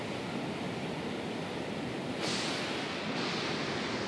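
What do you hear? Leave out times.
Waterfall rushing, a steady wide hiss of falling water.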